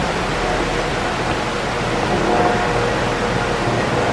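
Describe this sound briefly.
Steady rushing noise, even in level throughout, with a low rumble beneath it.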